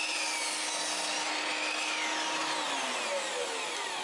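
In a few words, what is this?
chop saw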